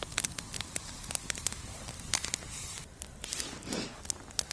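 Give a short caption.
Wood campfire crackling, with many sharp, irregular snaps.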